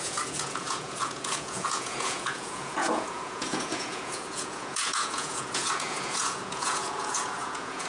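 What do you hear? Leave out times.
Sharp plastic clicks and taps of a Zoom H2 handheld recorder being handled: its foam windscreen pulled off and the recorder fitted into its small plastic tabletop stand.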